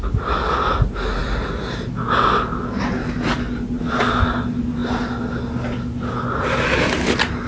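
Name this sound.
breathing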